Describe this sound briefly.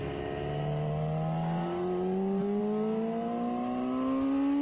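2006 Yamaha R6's inline-four engine pulling hard.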